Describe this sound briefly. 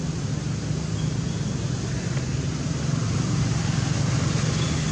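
A steady low engine hum, like a motor vehicle running nearby, slowly growing louder.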